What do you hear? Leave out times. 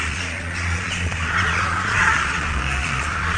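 Crows cawing repeatedly in harsh bursts, over a steady low rumble.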